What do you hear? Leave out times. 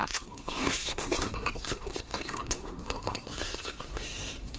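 A person biting into and chewing crispy-coated fried chicken close to the microphone: a dense run of crunches and crackles.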